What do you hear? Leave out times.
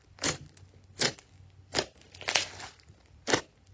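Hands kneading, stretching and squeezing glossy slime: wet squelches and sharp pops as air pockets in the slime burst, coming irregularly.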